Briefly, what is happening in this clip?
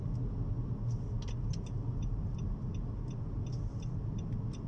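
Car driving, heard from inside the cabin: a steady low rumble of engine and road noise, with a few faint clicks and two short runs of quick light ticking.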